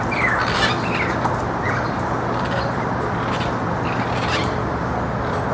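Parrots calling faintly every second or so, short squawks over a steady outdoor background hum.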